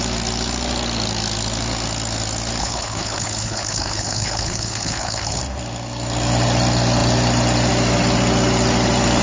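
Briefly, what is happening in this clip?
1947 Farmall H's four-cylinder engine running throughout.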